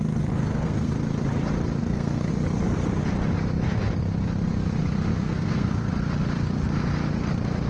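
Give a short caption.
Racing kart engine running hard at speed, its pitch rising and falling slightly as the kart goes through the corners, with steady wind noise on the onboard camera microphone.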